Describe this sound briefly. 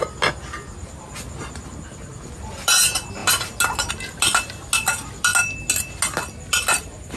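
A few sharp metallic clinks and taps of utensils on a steel wok.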